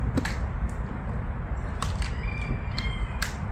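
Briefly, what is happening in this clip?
Scattered light clicks and knocks as gear is handled at the stern of a plastic rowboat while the motor and battery are fitted, over a steady low rumble.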